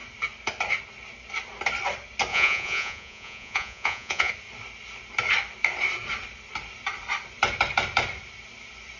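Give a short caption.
A cooking utensil stirring food in a saucepan on an electric stove, scraping and knocking against the pot in quick, irregular strokes.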